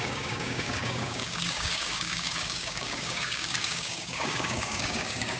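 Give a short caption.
Steady stream of water pouring from a pipe and splashing into a water-filled concrete tank, falling onto a mesh bag held in the flow.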